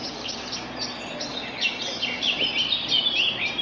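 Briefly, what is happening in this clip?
Several songbirds singing at once, a mix of quick chirps and fast trills, over a steady rush of running stream water.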